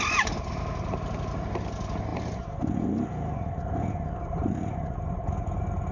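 Motorcycle engine idling steadily, a loud, even low rumble close to the microphone, with two short rises in pitch about two and a half and four and a half seconds in.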